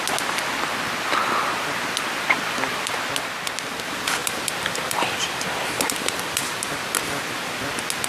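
Campfire crackling: scattered, irregular sharp pops and snaps over a faint hiss.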